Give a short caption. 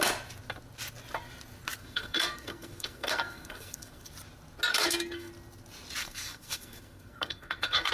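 Metal battery-box cover being set back in place and screwed down: scattered metallic clinks and knocks, some with a short ring.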